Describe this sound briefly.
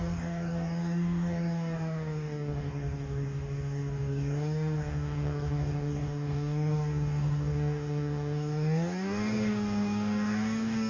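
Snowmobile engine running under throttle.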